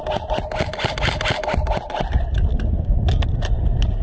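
Airsoft electric rifle fire: a buzzing full-auto burst for about the first half, then scattered sharp shots and clicks until shortly before the end. Wind rumbles low on the microphone.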